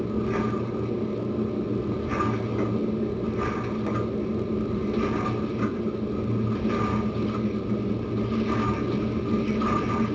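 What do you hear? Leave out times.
Dishwasher running a wash cycle, heard from inside the tub: the circulation pump's steady hum under the hiss and splash of water from the spinning lower spray arm.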